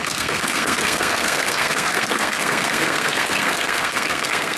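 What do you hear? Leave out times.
Theatre audience applauding: dense, steady clapping from a large crowd that goes on without letting up.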